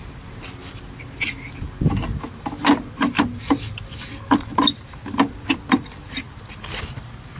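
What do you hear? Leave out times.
Irregular clicks, taps and rubbing from hands handling a car's engine control unit and its plastic wiring connectors, with a few dull thumps.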